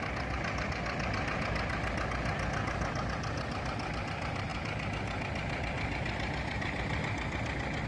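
Vintage farm engine running steadily under load with a rapid, even beat, driving a threshing machine through a long flat belt.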